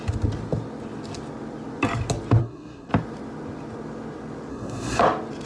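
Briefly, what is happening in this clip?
Kitchen knife chopping a peeled yam into chunks on a wooden cutting board.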